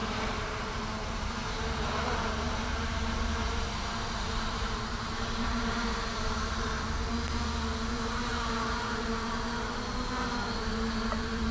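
A 650-size quadcopter's motors and propellers buzzing steadily as it descends, the pitch wavering slightly about two-thirds of the way through, with a single brief click about halfway.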